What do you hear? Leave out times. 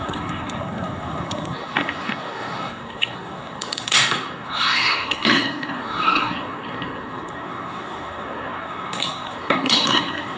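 Wood fire crackling softly in a stove's firebox, a steady hiss with scattered small pops.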